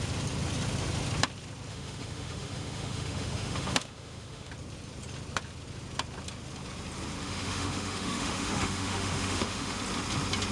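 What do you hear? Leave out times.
Rockster R1100 mobile impact crusher running while it crushes and screens gravel: a steady engine hum under the rattle of stone on the conveyors, with a few sharp clicks. The sound jumps abruptly in level several times as the shots change.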